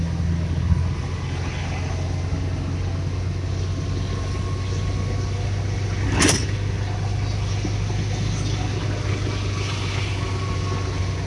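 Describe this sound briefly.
Car driving, heard from inside the cabin: a steady low rumble of engine and road noise with faint slowly shifting engine tones.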